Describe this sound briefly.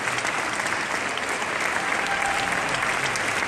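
A large audience applauding steadily, an even wash of many hands clapping.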